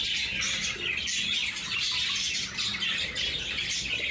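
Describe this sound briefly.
Budgerigars in an aviary flock chattering and chirping, many birds calling over one another without pause in a steady warbling din.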